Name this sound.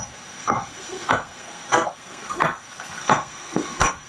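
hammer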